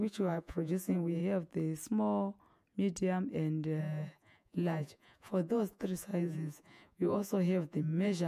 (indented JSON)
{
  "title": "Office Zubo Trust, Binga, Zimbabwe - Donor sharing secrets of ilala basket weaving",
  "date": "2018-09-27 15:15:00",
  "description": "Donor and I are diving into some of the secrets of ilala weaving. i’m fascinated to understand more about the actual making of ilala baskets and the intricate knowledge on how best to treat the natural resource of ilala (palm leave) to ready it for producing “good quality crafts”. The occasion for this interview recording with Donor Ncube was her organising, participating in and documenting the ilala weavers workshop in Chinonge. Donor is ilala crafts and financial assistance officer at Zubo Trust.",
  "latitude": "-17.61",
  "longitude": "27.35",
  "altitude": "625",
  "timezone": "Africa/Harare"
}